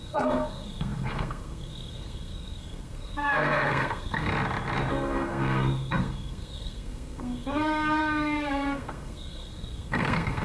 Mladinska, Maribor, Slovenia - late night creaky lullaby for cricket/15/part 1
cricket outside, exercising creaking with wooden doors inside